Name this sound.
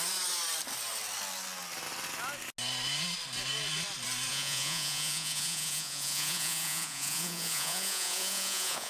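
dirt bike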